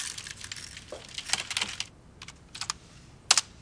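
Typing on a computer keyboard: a quick run of keystrokes for about two seconds, then a few separate key presses, the loudest near the end.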